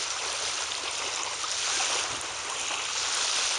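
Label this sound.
wind and waves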